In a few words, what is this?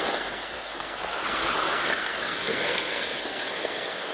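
sea waves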